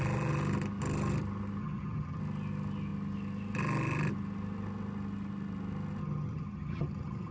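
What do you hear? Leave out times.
Electric motor spinning a sanding drum, running with a steady hum while a flat-blade screwdriver tip is ground against the abrasive. There are several grinding passes.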